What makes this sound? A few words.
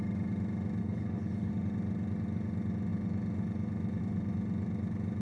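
vacuum pump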